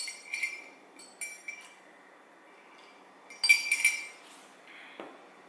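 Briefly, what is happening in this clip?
Ceramic mug clinking in short clusters of ringing clinks.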